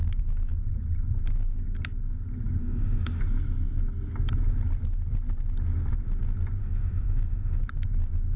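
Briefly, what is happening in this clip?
Fiat Panda 4x4's 1.0-litre engine running under way on a rough dirt track: a steady, heavy low rumble of engine and drivetrain, with frequent sharp clicks and knocks from the bumpy ground.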